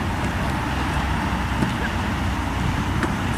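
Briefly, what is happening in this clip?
Steady outdoor background noise: wind on the microphone over distant road traffic, with a few faint clicks.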